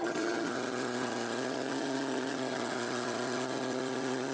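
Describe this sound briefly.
Portable fire pump's engine running at high revs under load, driving water through the attack hoses to the nozzles.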